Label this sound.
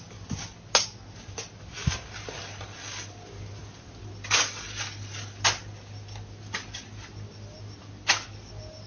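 banana trunk chopping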